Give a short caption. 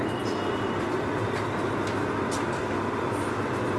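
Steady background rumble of a crowded prayer hall, an even noise with a few faint clicks and no voices standing out.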